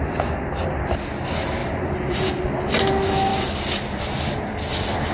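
Spoon stirring and scraping in a metal pot of mashed food, with one sharp metallic clink about two and a half seconds in that rings briefly, over a steady outdoor background rush.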